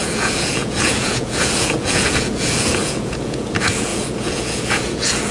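Uneven rubbing and scraping strokes, roughly two a second, as the adhesive backing and leftover sticker residue are worked off the back of a small tank heating pad. A sharp click comes right at the start.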